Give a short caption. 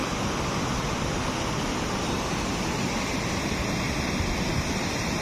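Water rushing steadily out through the sluice openings of a concrete weir and churning white over the rocks below.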